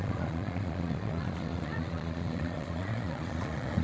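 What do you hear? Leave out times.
Classic cars' engines running at low speed as the cars roll slowly past one after another.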